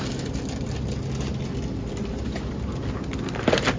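A loaded wire shopping cart being pushed through a supermarket: a steady rolling noise over a low hum.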